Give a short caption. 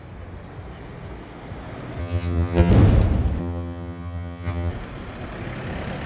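Aerial firework shells bursting.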